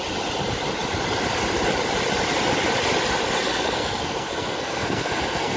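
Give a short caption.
Lake Michigan surf: small waves breaking and washing up onto a sandy shore, a steady rushing noise that swells and eases as each wave comes in.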